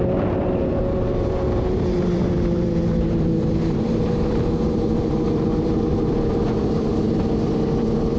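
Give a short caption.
Motorcycle engine running steadily at cruising speed on the highway.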